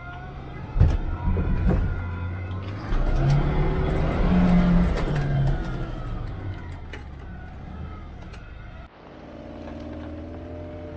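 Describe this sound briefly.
Off-road 4x4's engine revving and labouring over rough ground, the revs rising and falling.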